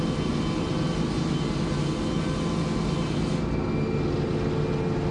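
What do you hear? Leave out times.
Circular sawmill running steadily.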